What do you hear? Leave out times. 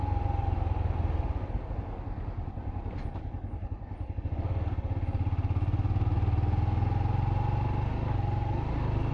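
Yamaha YBR125's single-cylinder four-stroke engine running while riding.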